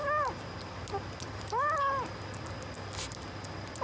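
A two-month-old kitten mewing twice, each a short high call that rises and falls, about a second and a half apart, with faint clicks in between.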